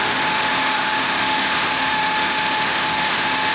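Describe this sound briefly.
Vertical band sawmill running and cutting a log of Japanese kalapanax (sen): a steady, loud hiss of the blade with a thin, steady whine above it.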